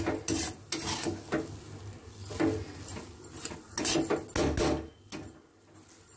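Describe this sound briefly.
Metal ladle scraping and knocking against a heavy-bottomed kadai while stirring and tossing cooked vermicelli upma, in irregular strokes.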